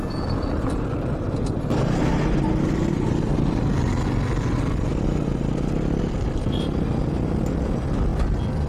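Yamaha FZ V2 motorcycle's 150 cc single-cylinder engine running on the move, with steady road noise. It gets louder about two seconds in.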